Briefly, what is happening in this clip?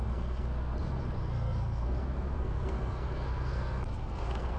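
Motorcycle engine running steadily while riding, with a loud rush of wind over the microphone.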